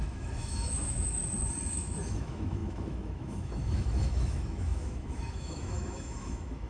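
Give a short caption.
ÖBB class 4020 electric multiple unit running along, heard from inside the passenger car: a steady rumble of wheels on track.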